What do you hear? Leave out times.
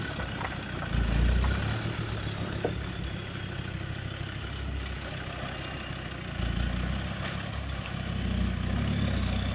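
Land Rover Defender 110's TD5 five-cylinder turbo-diesel working at low speed while crawling up a rocky creek bed through a muddy pool, the revs rising and falling in surges.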